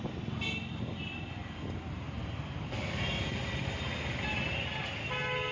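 City street traffic heard from a moving vehicle: a steady engine and road rumble, with car horns honking several times, briefly about half a second in, longer around the middle, and loudest near the end.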